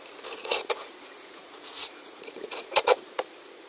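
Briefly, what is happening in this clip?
Irregular light scraping and tapping as hands work at freshly cast sand-cement blocks and their wooden mould.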